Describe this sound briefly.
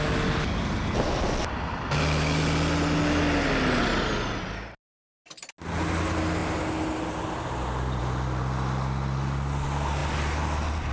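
Diesel engines of heavy logging trucks hauling loaded log trailers past, pulling steadily with engine pitch stepping up and down as they work through the gears, over tyre and road noise.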